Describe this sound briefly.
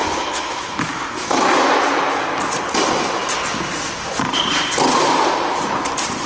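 Tennis rally on a clay court: a series of thuds as the ball is struck by the rackets and bounces. Under them runs a steady noisy background.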